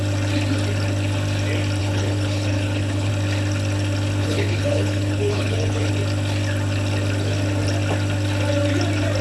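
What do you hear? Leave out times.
Aquarium filter running: a steady low hum with water trickling and bubbling.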